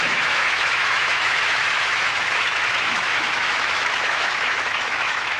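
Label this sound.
audience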